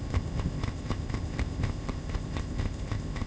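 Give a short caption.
A steady run of short, pitched clicks at a quick, even pace, over a low steady hum.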